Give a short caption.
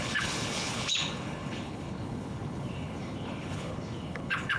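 American robin calling: loud, sharp single notes alternating with quick runs of three to five lower, clipped notes, repeated throughout. This is the robin's pattern of call when disturbed near its nest. A soft hiss comes and goes behind the calls.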